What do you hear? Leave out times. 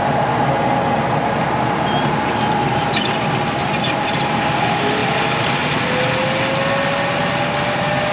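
Tracked farm tractor running steadily while pulling a row-crop planter across the field.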